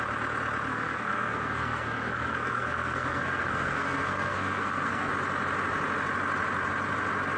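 Open safari vehicle's engine running steadily as it drives along a dirt track.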